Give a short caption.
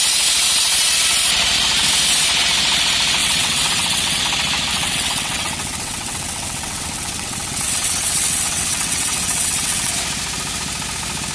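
Homemade bandsaw mill running and sawing lengthwise through a teak log, a steady loud machine noise with a higher cutting sound from the blade in the wood.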